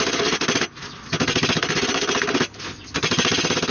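Wooden meat mallet pounding a butterflied pork neck through a plastic bag on a plastic cutting board, flattening the meat: rapid blows in three runs, with short breaks about a second in and nearly three seconds in.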